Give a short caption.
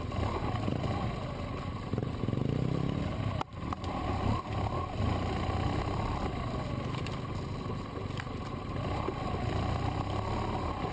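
BMW GS adventure motorcycle engine running under way off-road.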